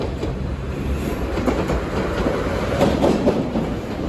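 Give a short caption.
A South Western Railway electric multiple unit rolling slowly past, its wheels clattering over rail joints and points.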